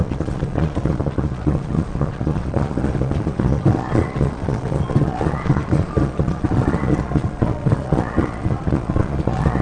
Formosa Boulevard Station, Kaohsiung City - Hand luggage
Hand luggage, Frog broadcasting, Sony PCM D50
高雄市 (Kaohsiung City), 中華民國, 5 April 2012, 23:21